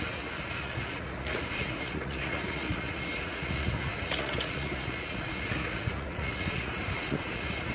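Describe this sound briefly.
Wind buffeting the microphone and tyres rolling on a concrete path while a beach cruiser bicycle is ridden, a steady rumbling noise that rises and falls, with a few light clicks.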